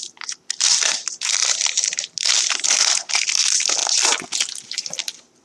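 A football trading-card pack's wrapper being torn open and crinkled by hand in a dense run of quick crackles, which stops about a second before the end.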